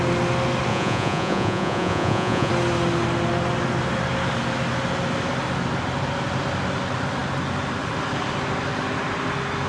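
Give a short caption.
Claas Jaguar 860 self-propelled forage harvester running steadily while chopping maize and blowing it through its spout into a silage trailer, with the engine of the tractor alongside.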